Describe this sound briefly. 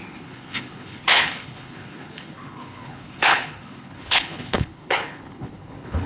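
A kitten hissing: seven or eight short, sharp hisses in irregular spurts, some close together.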